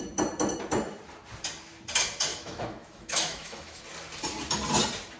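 Household handling noises: an irregular run of rustles, light knocks and clatters, a few each second.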